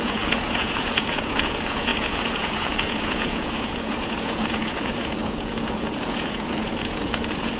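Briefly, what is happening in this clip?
Bicycle tyres rolling steadily along the trail surface, a continuous rushing noise with a steady hum under it.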